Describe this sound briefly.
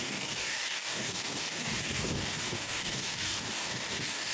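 Steam locomotive No.85 Merlin, a GNR(I) three-cylinder compound 4-4-0, hissing steam steadily while standing at the platform.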